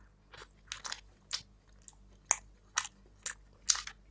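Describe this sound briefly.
A person chewing pav bhaji (buttered bread rolls with mashed vegetable curry) close to the microphone.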